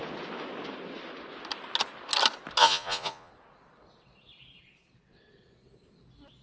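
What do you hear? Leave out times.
A prone precision rifle's shot echoing away over the range.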